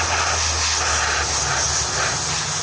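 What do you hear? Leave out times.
Airbrush spraying paint: a steady hiss of compressed air.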